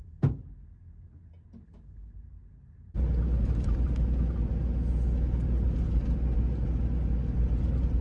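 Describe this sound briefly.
Inside the cabin of a 1999 Chevy Astro van driving along a highway.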